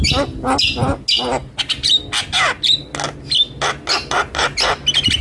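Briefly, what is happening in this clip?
Javan myna calling and chattering.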